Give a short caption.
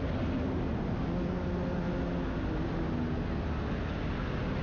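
Vehicle on the move: a steady, loud rumble of engine and road noise.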